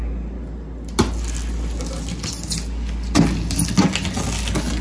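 Kitchen knife slitting the packing tape along the seam of a cardboard box: a scratchy slicing from about a second in, with a few sharp clicks as the blade catches, the loudest about three and a half seconds in.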